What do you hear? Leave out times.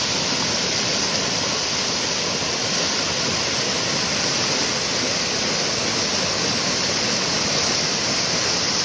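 Muddy floodwater pouring over the crest of a low river dam and churning down its spillway: a steady, unbroken rush of water.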